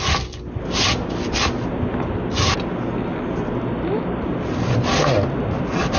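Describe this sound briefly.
Knife slicing through a red onion and striking a wooden cutting board: about nine crisp, irregularly spaced cuts.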